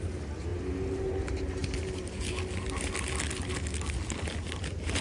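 Steady low rumble of road traffic, with a passing vehicle's hum for a couple of seconds early in. From about two and a half seconds in, close crackling and rustling on top.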